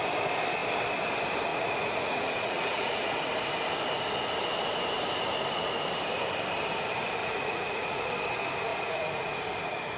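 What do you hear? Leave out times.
Washington Metro train arriving in an underground station.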